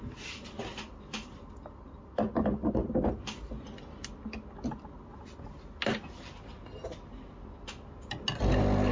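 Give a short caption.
Clinks and knocks of glass cups and the portafilter being set in place on a Breville Barista Pro espresso machine.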